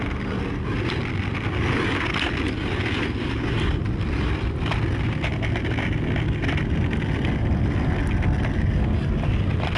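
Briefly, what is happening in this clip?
RipStik caster board wheels rolling on asphalt, an even rolling noise, with a few sharp clacks of the board against the pavement.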